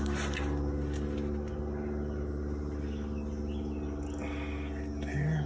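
Steady low machine hum with several even tones that hold unchanged throughout.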